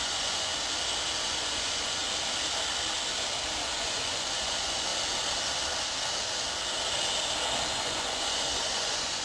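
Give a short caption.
Foundry furnace burner running: a loud, steady hiss.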